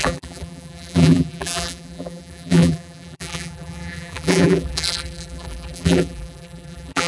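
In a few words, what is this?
knife chopping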